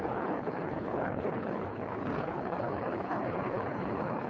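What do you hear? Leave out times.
Belgian Air Force F-16's Pratt & Whitney F100 turbofan in afterburner on the takeoff roll.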